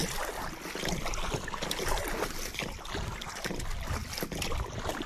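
Racing kayak being paddled on calm water: the paddle blades dipping and splashing with each stroke, the loudness swelling and falling with the strokes.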